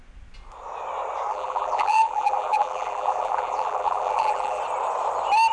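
Recording of a Dusky Pigeon calling, with short notes about two seconds in and again near the end, over a steady hiss of background noise.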